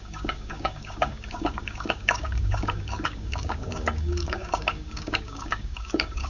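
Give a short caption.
A puppy's wet mouth sounds: irregular smacking and clicking, as of a puppy eating, licking or lapping.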